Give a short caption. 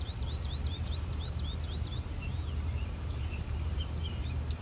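Birds chirping and twittering in short, quick trills over a steady background of running water from a garden fountain and a low wind rumble.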